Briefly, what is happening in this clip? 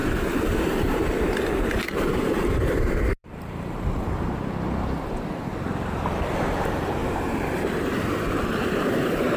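Steady rushing noise of a swollen river flowing past the bank, mixed with wind on the microphone.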